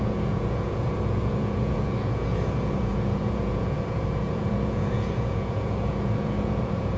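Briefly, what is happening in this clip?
Interior running noise of an MTR M-train electric metro car.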